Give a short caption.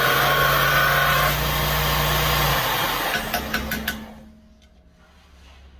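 Belt grinder running while a steel knife blank cut from a bearing outer race is pressed against the belt: a loud, steady grinding hiss over the motor's hum, its tone shifting abruptly a couple of times.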